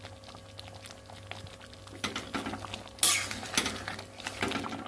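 Metal spatula stirring a thick egg curry in a steel kadai, knocking and scraping against the pan in irregular strokes from about two seconds in, loudest a little past the middle. Before that, only faint small clicks from the simmering curry.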